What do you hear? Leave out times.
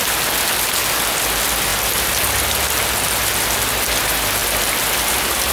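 Steady medium rainfall: an even hiss of rain with a fine patter of drops.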